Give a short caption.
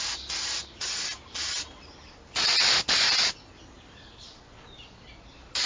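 Rapid rubbing and scrubbing strokes on a small aluminium carburetor body, growing denser into a steady scrub.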